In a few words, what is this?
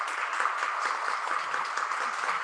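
applause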